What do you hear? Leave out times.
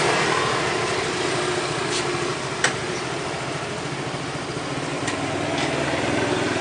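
Small motor scooter engines running close by in street traffic, a scooter pulling up and idling.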